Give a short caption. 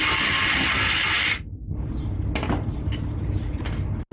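Hand work at a car's front brake caliper.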